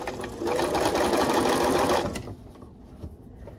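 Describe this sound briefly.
Electric sewing machine stitching binding down through the layers of a quilt, in two runs.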